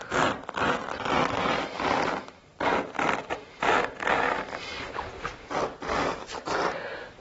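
Carpet cutter blade slicing through carpet along a marked line, a faint rasping cut in uneven short strokes with a brief pause about two and a half seconds in.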